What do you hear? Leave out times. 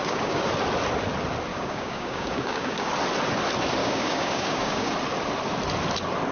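Sea waves washing and breaking against a rocky shore.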